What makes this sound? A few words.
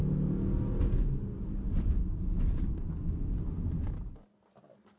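car engine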